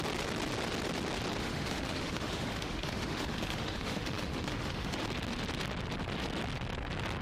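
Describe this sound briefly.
Abarth 500 race car at speed, heard from a camera on the outside of the car: the engine and heavy wind buffeting on the microphone blend into one loud, steady, distorted rush.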